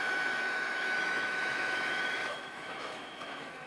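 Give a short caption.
Fire engine pump running with a steady high whine over a loud hiss.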